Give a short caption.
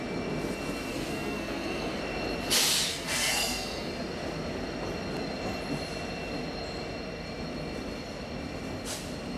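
Freight train passing close by, hauled by Norfolk Southern diesel locomotives: a steady, loud engine rumble with rolling wheel noise throughout.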